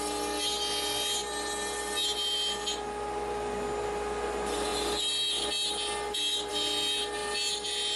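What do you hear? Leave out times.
CNC router's water-cooled spindle running with a steady high whine while its bit cuts a mahogany inlay plug in repeated passes.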